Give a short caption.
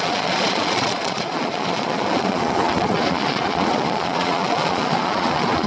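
Wind rushing over the microphone of a motorcycle moving downhill, with the Honda Pan-European ST1100's V4 engine running underneath.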